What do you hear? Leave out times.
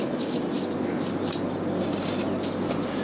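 Clothing rustling in short strokes as a top is pulled on.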